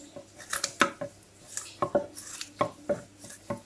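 Kitchen scissors snipping through raw salmon: a run of irregular sharp snips, about ten in four seconds.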